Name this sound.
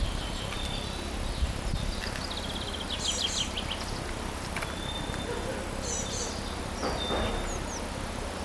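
songbird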